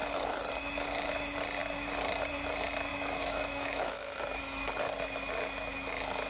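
Electric hand mixer running steadily, its wire beaters whisking liquid in a ceramic bowl. Near the end the motor's note shifts and drops a little.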